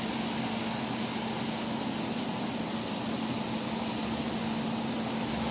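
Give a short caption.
Steady marine engine drone with a constant low hum over a broad rush of water churned along the hulls of a ship under way and a pilot boat running alongside.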